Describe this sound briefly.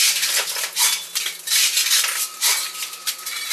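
Steel bricklayer's trowel scraping mortar and knocking against hollow clay bricks.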